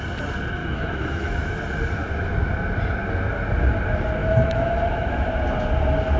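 Interior running sound of an E233-1000 series electric train gathering speed. The whine of its Mitsubishi IGBT-VVVF inverter and traction motors rises slowly in pitch over the rumble of wheels on rail, growing gradually louder, with a few light clicks.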